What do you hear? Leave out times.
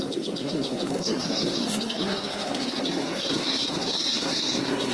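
High twittering and chirping of swiftlets, coming and going in rapid runs, over a low steady rustle.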